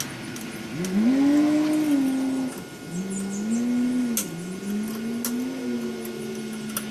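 A few long held notes that glide gently up and down like a slow tune. They are the loudest sound, and their source is unclear. Under them come a couple of sharp clicks from a screwdriver tightening the voltage regulator's mounting screws.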